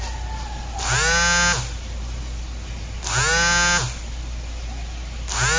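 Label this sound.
electric motor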